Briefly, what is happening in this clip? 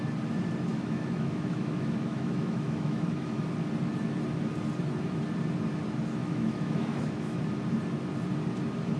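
Cabin noise inside a taxiing Airbus A330-300.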